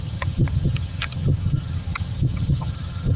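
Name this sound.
soundtrack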